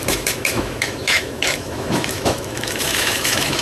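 Small square resin diamond-painting drills rattling and clicking against a plastic tray as they are tipped and shaken: a run of quick clicks in the first second and a half, then a fainter sliding hiss.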